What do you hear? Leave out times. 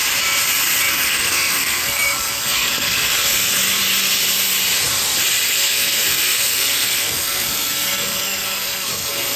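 Reading 2102, a 4-8-4 steam locomotive, rolls slowly past up close.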